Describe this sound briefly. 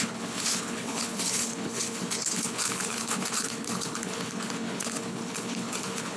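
Small clear plastic zip bag of glitter shapes crinkling as fingers handle and press it.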